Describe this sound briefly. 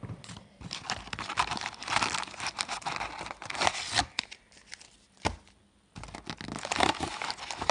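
Foil-wrapped trading card packs crinkling as they are lifted out of a cardboard hobby box in handfuls and set down. There are three main bursts of rustling, with a couple of dull knocks in the pauses between them.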